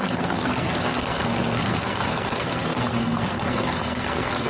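Steady bubbling hiss of a pot of rice boiling, with a faint low hum under it.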